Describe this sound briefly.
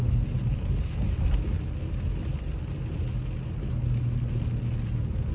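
Car driving on a rain-soaked road, heard from inside the cabin: a steady low rumble of engine and tyres on wet pavement.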